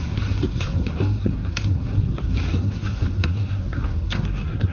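A woman chewing a mouthful of spinach and watermelon salad close to the microphone, with her mouth closed. Scattered short crackles and wet clicks come from the leaves and fruit being chewed.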